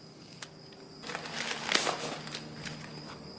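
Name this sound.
masking tape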